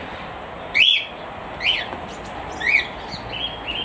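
A bird chirping in an aviary: short calls that rise and fall in pitch, three clear ones about a second apart, then a few fainter ones near the end.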